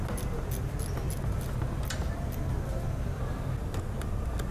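Scattered light metallic clicks and taps as hand tools are handled against the car's underside and front suspension, irregular and spaced out, over a steady low hum.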